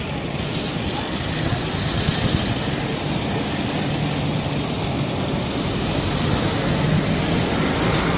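Steady outdoor city background noise: a low rumble of distant traffic, growing slightly louder toward the end.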